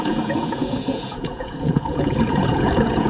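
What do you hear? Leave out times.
Scuba diver breathing through a regulator underwater.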